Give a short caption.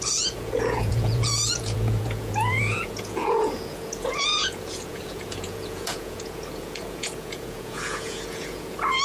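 Three-week-old kittens mewing.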